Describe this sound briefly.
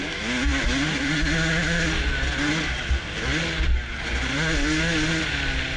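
2005 Suzuki RM250 two-stroke single-cylinder motocross engine racing, heard from a camera mounted on the bike, its revs rising and falling over and over through gear changes and throttle at speed.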